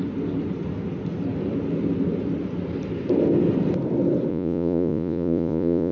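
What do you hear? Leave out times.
Low, steady rumble of wind buffeting the microphone.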